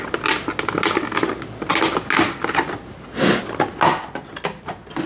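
Stiff plastic blister packaging clicking and crackling in irregular snaps as memory modules are popped out of it, with one sharp snap about three-quarters of the way through.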